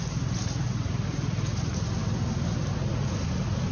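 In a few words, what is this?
background noise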